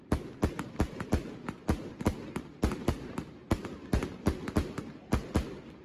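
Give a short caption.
Triplex XB4100 'Air Force One' firework cake firing.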